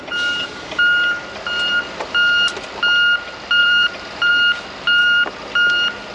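Back-up alarm beeping steadily at one pitch, about one and a half beeps a second, over the low running noise of a vehicle engine.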